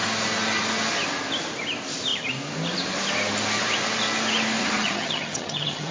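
Outdoor background of a steady low engine hum that slowly rises and falls in pitch, with small birds chirping in many short, quick notes through the middle and a few sharp ticks near the end.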